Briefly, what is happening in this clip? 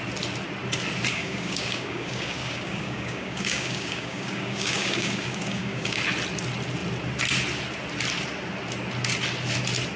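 A hand mixing chicken pieces with chopped spring onions and seasoning in a steel bowl, making irregular wet squishing and soft clicks.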